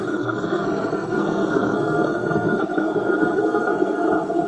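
A propane GrillGun torch blows a steady flame into the kindling of a smoker's firebox to light the fire. It makes a constant, even rushing noise that does not change.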